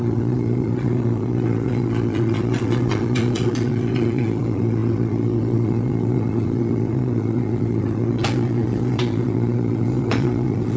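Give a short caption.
Steady low electrical or fan hum.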